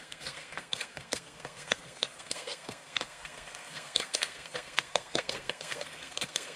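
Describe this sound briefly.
Metal ladle stirring a simmering curry in a wok.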